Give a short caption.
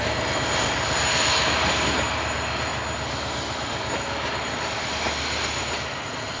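Train locomotive working.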